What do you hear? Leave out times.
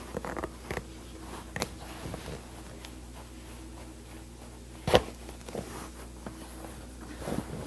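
Black leather upholstery being handled and pressed by hand while tufting a chair back: scattered rustles and small clicks.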